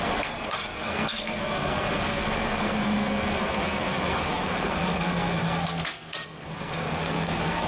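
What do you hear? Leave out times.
Light-rail car running along its track: steady wheel-on-rail and running noise with a low motor hum and occasional sharp clicks.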